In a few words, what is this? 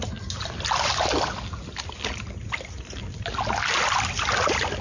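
water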